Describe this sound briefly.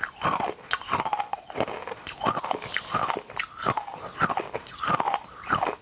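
Small mini candies being crunched and chewed close to the microphone in rapid, continuous bites.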